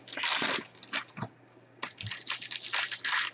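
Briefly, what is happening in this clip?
Trading-card pack wrappers being torn open and crinkled by hand, one pack after another. The sound is a crackly rustle that comes in repeated bursts with short pauses between.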